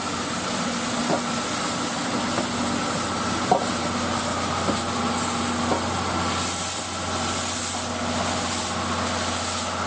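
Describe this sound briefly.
JNR Class D51 steam locomotive (D51 498) moving slowly past with its coaches, getting louder as it nears, with scattered sharp metallic clanks.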